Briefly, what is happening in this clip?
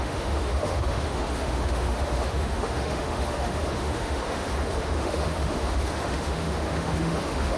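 Shallow stream running steadily over rocks and gravel in a riffle. There is a low rumble underneath that swells now and then.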